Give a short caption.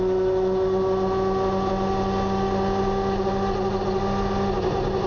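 Rally car engine heard from inside the cabin.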